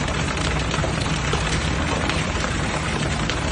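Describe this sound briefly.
Steady splashing and trickling of water from a pool's statue fountain, with a few faint ticks of droplets over a low steady hum.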